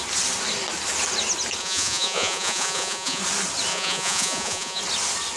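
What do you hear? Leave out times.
Outdoor rural ambience.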